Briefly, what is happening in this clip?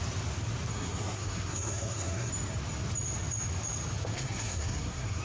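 Steady low rumbling background noise, like outdoor ambience.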